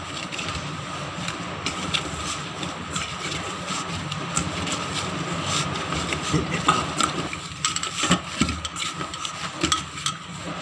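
Hands kneading and squashing a soft grated-potato mixture in a stainless steel bowl, with many small scrapes and clicks against the metal.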